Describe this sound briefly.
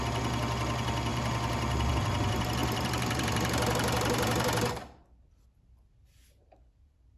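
Baby Lock Vibrant serger running steadily as it overlocks a seam through two layers of stretch knit fabric.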